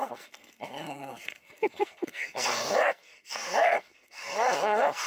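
Volpino–Chow Chow cross dog vocalizing in a series of about six short, wavering cries, each under a second, the last one the longest.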